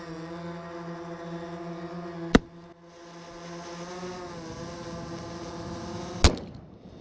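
Strike Art MT-130 airsoft pea grenade going off: two sharp bangs about four seconds apart, over a steady droning tone.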